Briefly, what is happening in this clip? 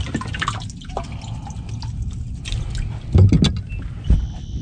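Water splashing and dripping as a landing net is scooped through a boat's livewell, dipping for a live golden shiner.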